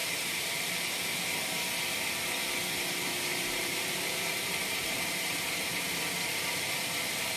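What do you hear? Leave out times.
Band sawmill blade cutting lengthwise through a waru (sea hibiscus) log. The saw runs steadily in the wood with no let-up.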